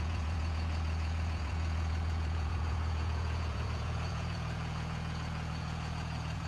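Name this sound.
diesel engine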